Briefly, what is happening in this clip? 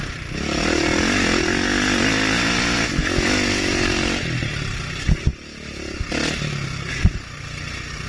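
Motocross bike engine revving up and down repeatedly as the throttle is opened and shut around a dirt track.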